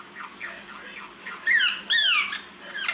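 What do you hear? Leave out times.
Indian ringneck parakeets chattering to each other at rest, a busy run of short squeaky chirps, whistles and squawks that rise and fall in pitch. The calls come in bursts.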